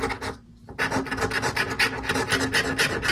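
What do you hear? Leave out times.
A coin scratching the coating off a paper scratch-off lottery ticket in quick rasping strokes. The scratching comes in several long spells broken by short pauses.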